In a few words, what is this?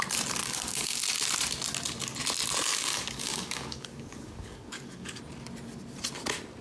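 plastic wrap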